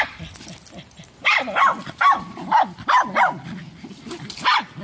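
Small dogs barking in a play fight: one sharp bark at the start, then a quick run of short yappy barks about one and a half seconds in, and two more near the end.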